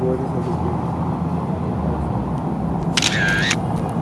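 Contax 645 medium-format film camera firing about three seconds in: a shutter click followed by a short whir of its built-in motor winder advancing the film, stopping abruptly. A steady low background rumble runs under it.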